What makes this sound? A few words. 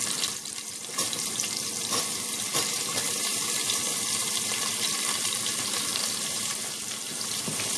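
frying food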